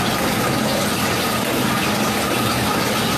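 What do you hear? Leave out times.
Steady running water, an even rushing noise with a faint thin steady tone through it and a few soft clicks here and there.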